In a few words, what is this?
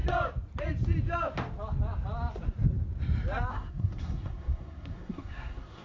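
shouting crowd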